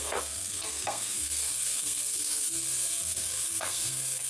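Pioppino mushrooms sizzling in melted butter in a stainless steel saucepan, stirred with a wooden spoon, a few spoon scrapes standing out over the steady sizzle.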